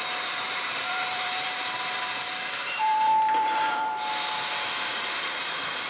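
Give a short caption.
Breath blown through a straw onto wet fluid acrylic paint to push it across the canvas, a steady airy hiss.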